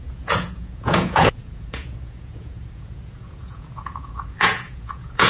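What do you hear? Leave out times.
Slime being squished and mixed by hand: irregular sticky clicks and crackling pops.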